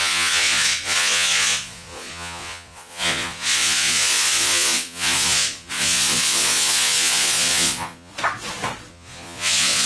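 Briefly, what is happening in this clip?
Hard abrasive side of a sponge scrubbing a soaped nylon umbrella canopy.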